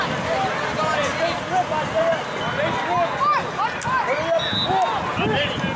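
Indistinct shouting and calling from many voices of youth football players and sideline spectators, short overlapping shouts with no clear words. A single sharp click comes about four seconds in.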